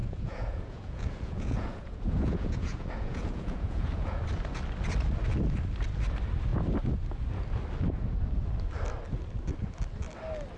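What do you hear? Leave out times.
Wind rumbling on the microphone while skis hiss and swish through snow in a series of turns, with voices in the background.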